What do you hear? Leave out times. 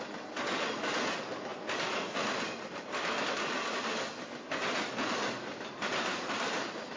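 Norfolk Southern intermodal freight train rolling past close by, its flatcars carrying highway trailers and containers: steel wheels clattering and clacking on the rails amid a steady rumble.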